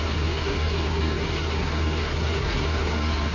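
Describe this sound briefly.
Engine-driven paddy thresher running steadily, a deep even engine drone without let-up.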